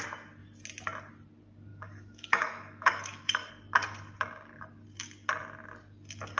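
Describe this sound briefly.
A metal spoon chopping boiled egg and crushed eggshell on a ceramic plate: repeated irregular clicks and taps of metal against china, over a low steady hum.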